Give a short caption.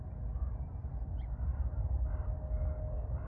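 Birds calling in short, repeated notes, over wind rumbling on the microphone.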